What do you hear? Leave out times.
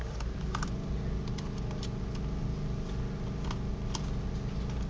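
Light, irregular clicks and ticks of a small screwdriver working the screws out of a gas detector's plastic back case, with the case knocking lightly in the hand. A steady low hum runs underneath.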